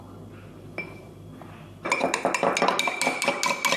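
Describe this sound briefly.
A metal spoon stirring a drink in a drinking glass, clinking rapidly against the glass.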